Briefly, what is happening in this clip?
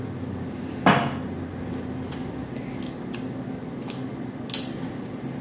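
Small clicks and light clatter of plastic Lego jewelry pieces and a metal ball chain being handled at a tabletop.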